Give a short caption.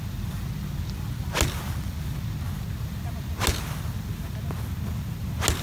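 Golf iron striking balls off an artificial-turf hitting mat in quick succession.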